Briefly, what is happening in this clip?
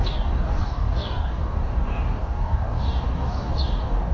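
Outdoor ambience of birds chirping.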